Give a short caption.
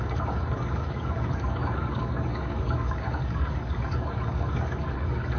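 Steady rush of water circulating through the compost water heater's tank and pipes, driven by its pump, with a low hum underneath and no change throughout.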